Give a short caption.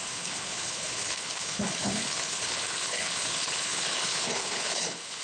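Corn kernels and chopped peppers sizzling in a pot, stirred with a wooden spoon that knocks and scrapes against the pot a few times.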